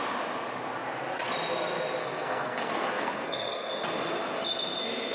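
Badminton rally: a series of sharp racket-on-shuttlecock hits a little over a second apart, each echoing in the hall, with high squeaks of sneakers on the court floor in the second half.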